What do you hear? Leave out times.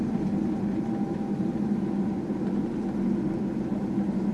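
Steady cabin rumble of a Boeing 777-300ER rolling along the runway after landing: its GE90 engines running at low power and the wheels on the tarmac.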